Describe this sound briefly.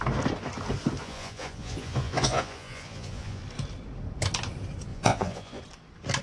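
Irregular clicks, taps and scrapes of hand work on a plastic consumer unit as a wire is trimmed, pushed into its terminal and the terminal screw is turned with a screwdriver.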